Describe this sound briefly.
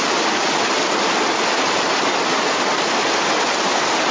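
Shallow mountain stream rushing over rocks in small cascades: a steady, unbroken rush of water.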